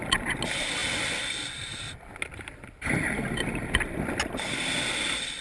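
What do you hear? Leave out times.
A scuba diver's regulator breathing underwater.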